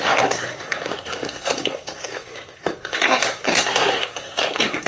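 Disposable gloves crinkling and rustling with irregular small crackles as they are handled and pulled on.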